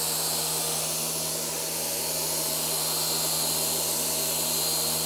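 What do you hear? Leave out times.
Random orbital sander with 150-grit paper running steadily on a Douglas fir floor, cutting through the polyurethane finish over a burn mark, with a dust extractor pulling air through its hose: a constant motor hum under a hiss.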